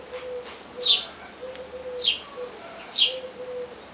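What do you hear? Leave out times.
Small birds chirping.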